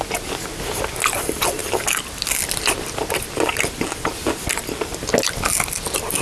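Close-miked eating: biting and chewing the meat off an extra-crispy air-fried chicken wing bone, as scattered crunches and clicks, a few sharper ones about one and a half and four and a half to five and a half seconds in.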